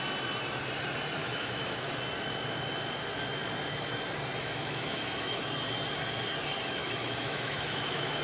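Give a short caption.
Blade mCPX micro electric RC helicopter in flight.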